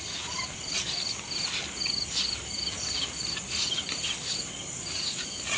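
Crickets chirping at night: short high chirps repeating about two or three times a second. Faint footsteps and rustles on a dirt forest path.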